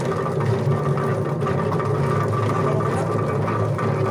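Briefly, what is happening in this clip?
Durian spinner extractor running steadily: its motor and spinning stainless-steel drum make a constant hum, with small irregular knocks as the durian pulp and seeds churn against the drum and scraper.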